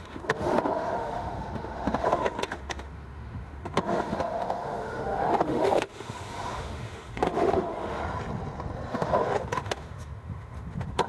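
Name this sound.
skateboard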